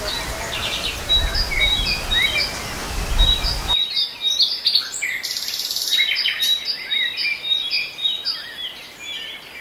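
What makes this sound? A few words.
birds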